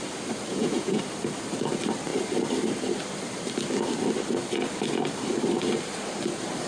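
Pencil scratching faintly on a small hardwood block as it traces along the edge of a plastic template, with small handling clicks and a sharper tap near the end.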